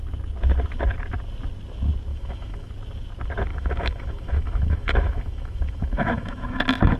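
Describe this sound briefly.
Muffled underwater sound picked up by a GoPro in its waterproof housing, submerged in a turtle tank: a steady low rumble with scattered knocks and clicks as turtles bump and scrape against the camera.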